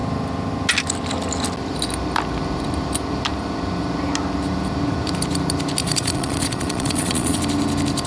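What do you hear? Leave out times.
A brush scrubbing a chainsaw flywheel's cooling fins in a tray of cleaning liquid.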